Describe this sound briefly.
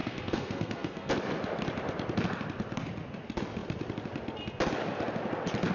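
Consumer fireworks, aerial repeater cakes and ground fountains going off at once in a dense, unbroken barrage.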